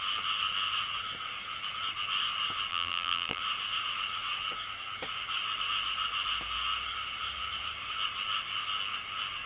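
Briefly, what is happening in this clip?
A dense chorus of frogs calling without a break.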